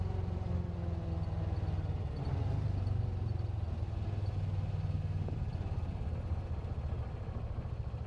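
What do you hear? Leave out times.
Honda Pioneer 700 side-by-side's single-cylinder engine running while driving, its pitch rising and falling with speed.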